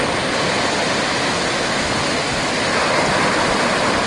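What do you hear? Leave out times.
Surf washing onto a sandy beach: a steady rush of breaking waves.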